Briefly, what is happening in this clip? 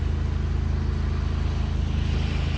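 The engine of a pressure-washing rig drones steadily at a constant speed.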